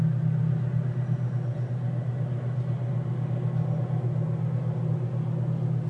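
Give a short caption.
Steady low rumble of distant city road traffic, an even drone with no single vehicle standing out.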